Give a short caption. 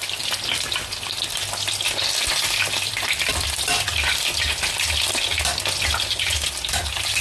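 Fish fingers shallow-frying in hot oil in a pan: a steady sizzle with frequent small crackles.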